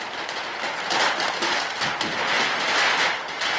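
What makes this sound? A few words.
plastic sheeting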